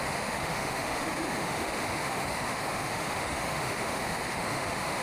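Steady rushing of a waterfall, an even roar of falling water with no breaks.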